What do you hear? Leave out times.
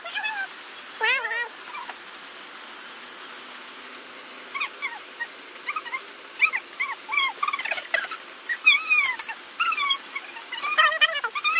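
A dog whimpering and whining in bouts of short, high-pitched cries that rise and fall.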